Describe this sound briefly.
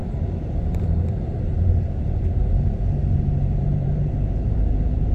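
Steady low rumble of a moving vehicle heard from inside the cabin, engine and road noise.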